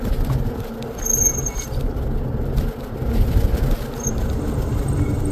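Wind buffeting the microphone of a phone carried on a moving electric bike: an uneven low rumble that rises and falls.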